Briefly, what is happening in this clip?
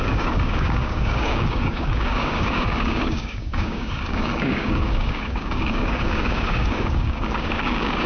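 Mountain bike descending a dirt flow trail at speed: knobby tyres rolling over the surface, the bike rattling, and wind buffeting the GoPro's microphone. The rolling noise drops away briefly a few times.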